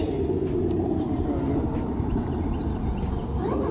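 Traxxas X-Maxx electric RC monster truck driving across grass, its motor and drivetrain whining and wavering in pitch with the throttle. A brief sharp rise and fall in pitch comes just before the end, the loudest moment.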